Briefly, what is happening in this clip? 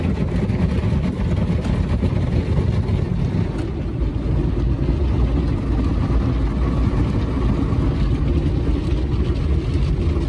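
Car wash tunnel equipment heard from inside the car.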